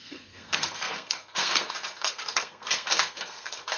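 Stamping supplies being handled by hand: a sharp click, then a rapid, irregular run of clicks and crinkles.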